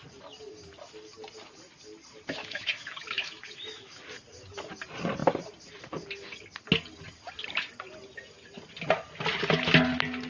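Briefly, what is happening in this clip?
Water splashing and sloshing as live stinging catfish thrash in aluminium bowls and are handled and tipped into a large aluminium pot. The splashes come in irregular loud clusters, with a few sharp knocks of metal.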